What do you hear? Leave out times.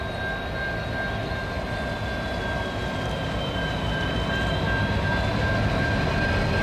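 The diesel-electric locomotives G523 and 8157 of a loaded grain train working slowly uphill, approaching and growing steadily louder.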